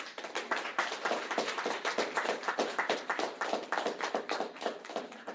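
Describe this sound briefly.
Small audience applauding.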